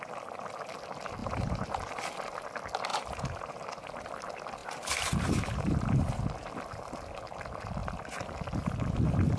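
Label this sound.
knife chopping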